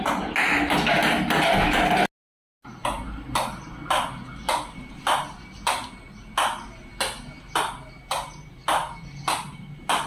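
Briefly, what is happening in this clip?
Table-tennis balls clicking off paddles and bouncing on the table at an irregular pace.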